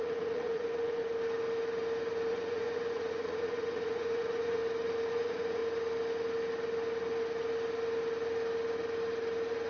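Metal lathe running steadily, with a constant mid-pitched whine over the steady noise of the machine.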